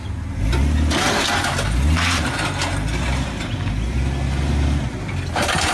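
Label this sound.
car engine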